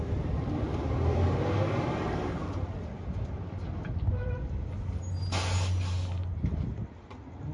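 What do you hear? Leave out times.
Rear-loader garbage truck at work.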